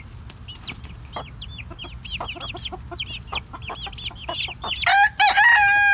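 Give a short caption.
A flock of young Silkie chickens peeping and clucking constantly with short high chirps.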